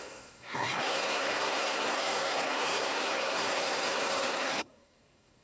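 Handheld hair dryer blowing: its steady rush fades and comes back strongly about half a second in, runs evenly, then cuts off suddenly about four and a half seconds in.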